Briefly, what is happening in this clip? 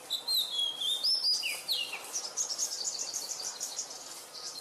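Oriental magpie-robin singing.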